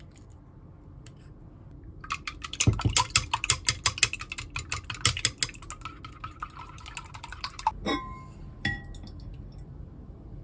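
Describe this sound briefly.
Chopsticks clicking softly as crisp mochi pieces are set on a wire rack.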